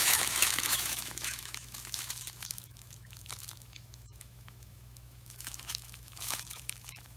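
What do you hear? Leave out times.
Plastic packaging crinkling and rustling as it is handled: a bubble-lined mailer and a sealed plastic product bag.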